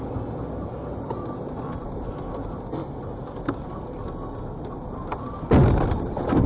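Steady engine and road noise inside a vehicle on a snowy highway with faint rattles. About five and a half seconds in comes a sudden loud crash, followed by repeated banging and scraping as the vehicle runs off the road at the guardrail into the snow.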